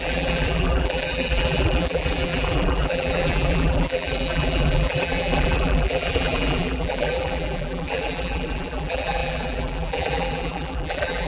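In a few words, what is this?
clock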